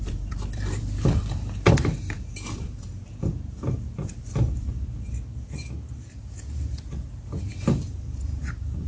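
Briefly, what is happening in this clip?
Scattered light knocks and clicks of a metal valve housing and a rubber seal being handled and pressed into place by hand.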